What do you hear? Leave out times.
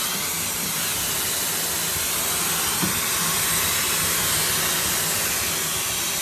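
Vacuum cleaner with a brush nozzle running steadily, a constant suction hiss as it is drawn through a cat's fur.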